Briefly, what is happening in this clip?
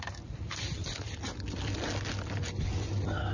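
Black plastic sheeting crinkling and rustling with irregular scrapes and clicks as someone shifts around on it beneath a car.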